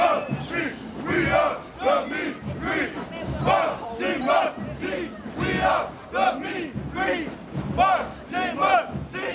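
A group of marching band members chanting together as they walk, loud shouted calls in a steady rhythm of about two a second.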